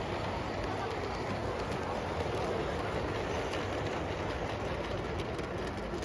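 LGB G-scale model train running past on the layout's track: a steady rolling rumble from its motor and wheels, with light clicks that come more often in the second half.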